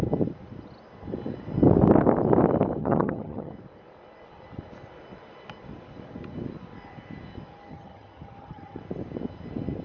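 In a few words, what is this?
jet aircraft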